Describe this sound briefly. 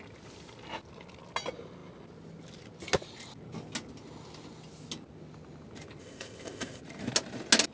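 Chopped vegetables sizzling faintly in a steel pot on a wood-burning stove, with scattered clinks and taps of a spoon on a bowl and a knife scraping food off a wooden cutting board into the pot.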